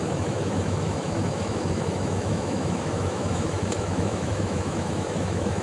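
Large engine lathe running steadily with an even mechanical hum, the spray-welding torch now shut off. A single sharp click about three and a half seconds in.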